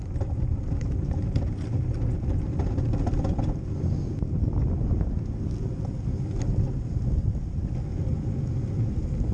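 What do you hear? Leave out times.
Wind buffeting the microphone of a bike-mounted GoPro Hero 4 Session while cycling, a steady low rumble mixed with tyre noise on the road and occasional small rattles.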